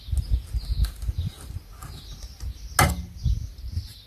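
A plastic push-in trim clip being worked loose by hand from a carpeted boot side panel. It starts with low knocking and rubbing, then comes a single sharp snap about three seconds in as the clip pops out.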